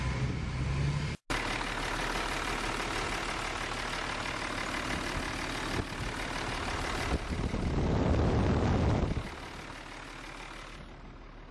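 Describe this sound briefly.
Ford 7.8L six-cylinder diesel engine of a 1990 Ford F800 truck running, its engine speed and loudness shifting.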